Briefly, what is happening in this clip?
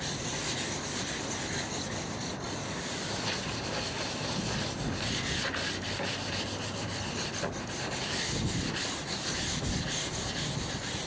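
A 220-grit sanding disc rubbed by hand over a primed car fender: a steady scraping scuff made of many quick strokes. The primer is being lightly roughed up.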